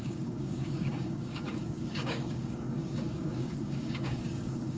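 Wet Grill Rescue brush scraping and scrubbing across hot grill grates, steam hissing off the metal, with a few sharper scraping strokes about one and a half, two and four seconds in. A steady low rumble runs underneath.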